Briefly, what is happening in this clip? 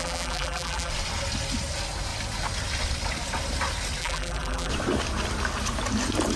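Steady rush of running stream water.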